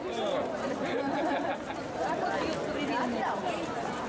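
Crowd chatter: several people talking at once, overlapping voices.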